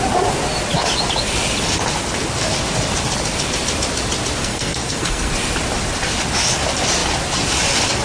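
Two small dogs play-wrestling: faint scuffling of paws on the mat and tiles, with a brief whine at the start and a run of quick light ticks, like claws clicking, about two and a half seconds in.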